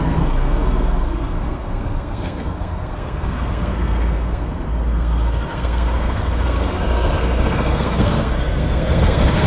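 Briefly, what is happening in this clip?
Heavy diesel semi trucks hauling loads of logs and lumber passing one after another, engines running under load with deep rumble and tyre noise, swelling loudest as each goes by.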